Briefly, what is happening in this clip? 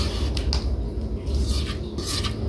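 Utensil scraping and tapping cake batter out of a mixing bowl into baking pans: a run of faint scrapes and clicks.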